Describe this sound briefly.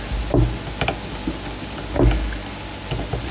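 Handling noise from an opened CB radio set: a few separate knocks and clicks, with brief rubbing, as the set is moved and turned in the hands.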